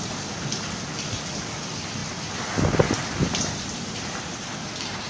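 Heavy rain falling steadily, a dense even hiss. A few dull thumps stand out about two and a half seconds in, and there is one more just before the end.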